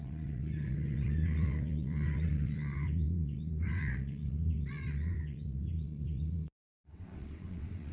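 A bird calling repeatedly, about one short call a second, over a steady low rumble of outdoor noise; the sound cuts out for a moment near the end.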